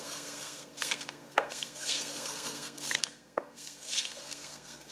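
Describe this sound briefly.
Large kitchen knife scraped in repeated pulling strokes across a dark chocolate bar, shaving off curls, with a few sharp clicks of the blade against the bar.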